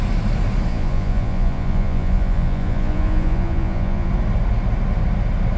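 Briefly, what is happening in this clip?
Truck's diesel engine idling steadily at a standstill, heard from inside the cab.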